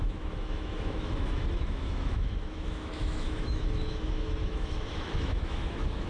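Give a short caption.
Doosan DX225LC hydraulic excavator's diesel engine and hydraulics running under load with a steady low rumble as the machine swings round and dumps a bucket of soil into a dump truck.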